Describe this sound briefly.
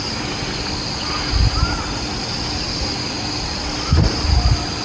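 Steady high-pitched insect chorus of crickets droning, with a few faint short whistled bird notes.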